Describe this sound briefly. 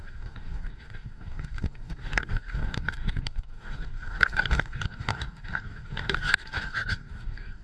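Mountain bike riding fast down a rough, wet trail: tyre rumble, wind buffeting the microphone, and frequent rattles and knocks from the bike striking rocks and roots.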